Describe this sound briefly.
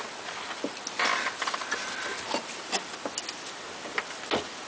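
Light clicks and short rustling scrapes as needle-nose pliers and fingers work a rubber fuel hose loose from its fitting on the fuel pump assembly.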